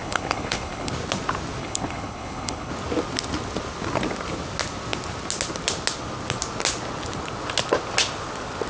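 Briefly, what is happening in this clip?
Wood campfire crackling, with irregular sharp pops over a low steady hiss.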